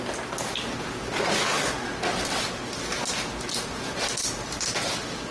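Hands pulling apart a boiled crawfish: wet squishing and several sharp little cracks of the shell in the second half. There is a papery rustle of a napkin about one and a half seconds in.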